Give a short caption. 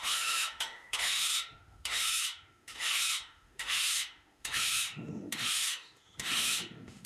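Metal scraper scraping the steel cooktop of a Blackstone flat-top griddle, cleaning off cooked-on residue after cooking.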